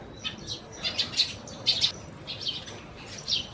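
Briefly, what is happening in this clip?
A flock of sparrows chirping: short, bright chirps in quick runs, many birds calling over one another.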